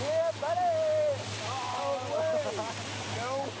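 Excited human voices calling out in long rising-and-falling exclamations without words, with a laugh near the end. Underneath runs a steady low boat-engine hum and rushing water along the moving hull.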